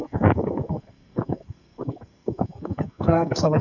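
A man speaking in short phrases with brief pauses, ending in a Thai greeting.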